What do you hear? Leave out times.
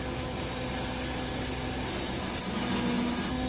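Hammer mill running and crushing dry straw fed into its hopper: a loud, steady machine drone with a constant hum.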